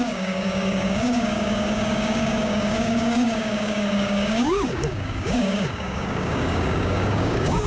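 FPV drone's electric motors whining, holding one pitch for the first few seconds, then sweeping sharply up and down in pitch several times as the throttle is punched and cut.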